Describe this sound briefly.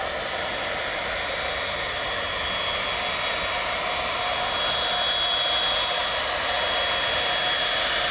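Boeing 757's twin jet engines running with a steady whine as the airliner turns on the runway.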